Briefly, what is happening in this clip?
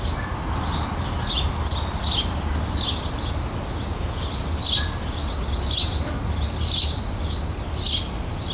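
Birds chirp in short, high calls repeating irregularly.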